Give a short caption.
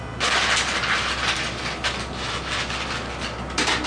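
Pen and paper worked on a wooden desk.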